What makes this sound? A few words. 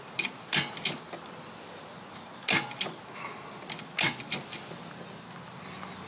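shift linkage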